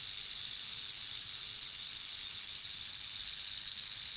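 Timber rattlesnake rattling its tail without a break, a steady high buzz. This is the warning display of an agitated snake.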